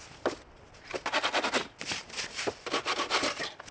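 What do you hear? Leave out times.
Hand saw cutting through wood in four bursts of quick back-and-forth strokes, with short pauses and a few light knocks between them.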